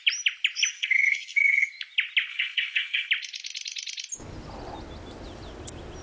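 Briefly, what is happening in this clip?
Songbirds chirping and singing from a recorded nature-sound bed: fast trills of repeated chirps alternate with short whistled notes.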